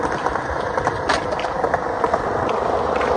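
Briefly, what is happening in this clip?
Skateboard wheels rolling over a concrete skate park surface with a steady rumble, with scattered sharp clicks from the board.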